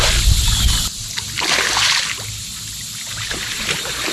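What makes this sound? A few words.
fish splashing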